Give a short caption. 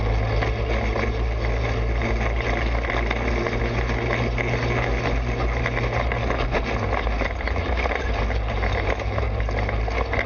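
Trailmaster 200 XRX dirt bike engine running at a steady trail-riding pace, with a heavy low rumble of wind on the microphone.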